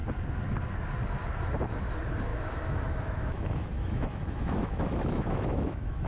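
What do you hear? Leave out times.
Gravel bike speeding downhill: its wide 650b Maxxis tyres rattle over a rocky dirt trail while wind rushes over the microphone.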